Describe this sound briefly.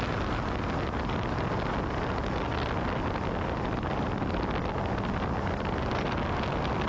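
Infiniti G37S's 3.7-litre V6 pulling hard on track, its note rising and falling with the throttle. Heavy wind rush on the camera microphone largely buries the engine.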